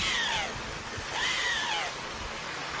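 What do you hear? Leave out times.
White stork chicks calling from the nest: high, thin calls that slide down in pitch, coming in clusters of several with pauses between.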